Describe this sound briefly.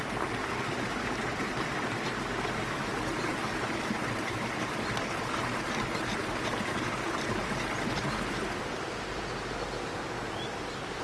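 Steady rushing of a forest stream.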